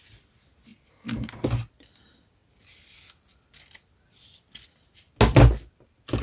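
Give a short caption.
Scissors cutting through fabric ribbon: a few separate snips with faint rustling between them.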